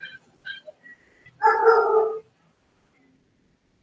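An animal's cries: two short high yelps, then a louder, longer cry about two seconds in.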